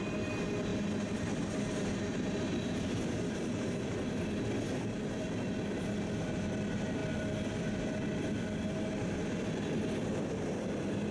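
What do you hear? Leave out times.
Freight train cars rolling past a railroad crossing: a steady, loud rumble of steel wheels on the rails that continues without a break.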